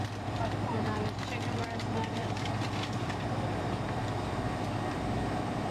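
Steady low hum of a supermarket freezer case and store background noise, with rustling of a plastic bag of frozen chicken nuggets being handled.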